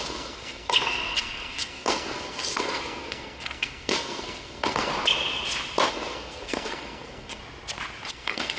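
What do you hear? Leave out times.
Tennis rally on an indoor hard court.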